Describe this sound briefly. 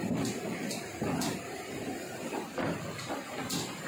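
Footsteps on the wooden plank deck of a suspension footbridge, the boards knocking irregularly underfoot, with a few sharp clicks.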